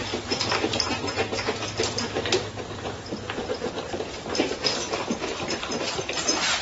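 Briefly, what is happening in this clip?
Honey, water and tea being shaken in a one-gallon glass carboy to dissolve the honey for mead: faint, continuous sloshing and a patter of small splashes in the jug.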